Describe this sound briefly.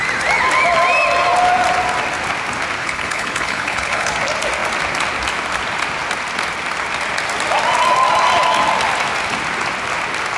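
Concert audience applauding steadily.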